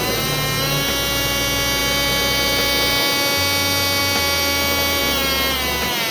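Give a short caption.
A BLUETOP portable USB electric nail drill with a sanding band fitted, running free with a motor whine.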